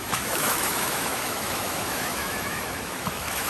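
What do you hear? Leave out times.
Artificial waves from an indoor wave pool's wave machine breaking and rushing through the shallows as a steady wash of churning water.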